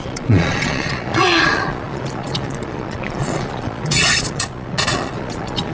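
Thick noodles being slurped off chopsticks: two short hissing sucks about three and a half and four and a half seconds in, after a brief breathy sound near the start.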